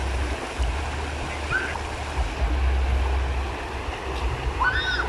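Steady rushing of a flowing creek, with a low rumble underneath. Two short high calls sound in the background, one about one and a half seconds in and one near the end.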